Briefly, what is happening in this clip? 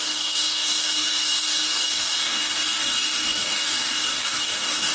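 Metal lathe running under power while it takes a facing cut across a spinning aluminum workpiece. The spindle and drive give a steady high whine over a hiss of cutting noise.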